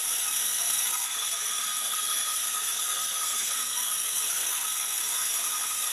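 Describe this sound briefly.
Sawmill band saw running with a steady high-pitched tone, its blade ripping a log lengthwise into boards.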